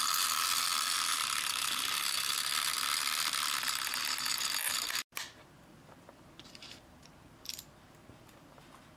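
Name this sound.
toy gear mechanism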